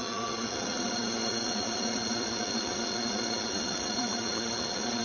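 American Eagle AE-10DCA 10-quart tabletop planetary mixer running at a steady speed, its 7/8 HP DC motor and gear transmission giving an even hum with a higher whine over it.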